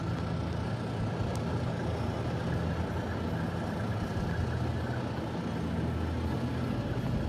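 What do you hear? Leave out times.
Heavy diesel tow truck's engine running steadily.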